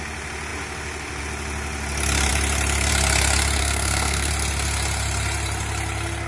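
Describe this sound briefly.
Diesel tractor engine running under load as it pulls a tine cultivator through the field.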